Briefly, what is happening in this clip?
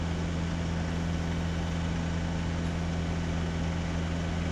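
Nissan truck's diesel engine running at a steady idle, powering the Socage boom lift's hydraulics while the platform moves: a low, even drone.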